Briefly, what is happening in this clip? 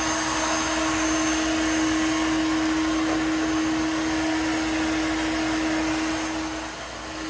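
iLife B5 Max robot vacuum running.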